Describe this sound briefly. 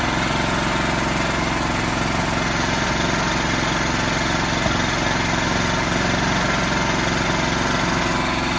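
Emergency generator's engine running with no load on the fuel left in the line after the fuel is shut off, just before it stalls out.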